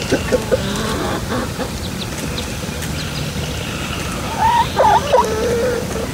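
A hen clucking faintly: a quick run of short clucks at the start, then a longer call with a wavering pitch about four and a half seconds in that trails off lower.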